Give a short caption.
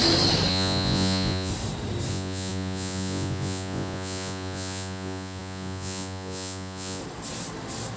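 Compressed-air paint spray gun hissing in many short bursts as paint is sprayed onto motorcycle parts, over a low hum.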